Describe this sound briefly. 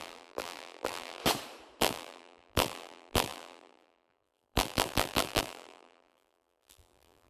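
Handgun fired rapidly in short strings and pairs.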